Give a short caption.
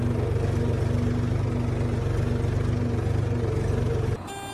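Diesel tractor engine running steadily.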